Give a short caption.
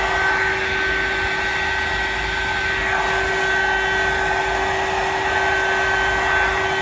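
Hot-air curl brush dryer running steadily: a high motor whine over the rush of blowing air.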